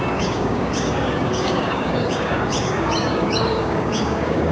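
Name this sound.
bird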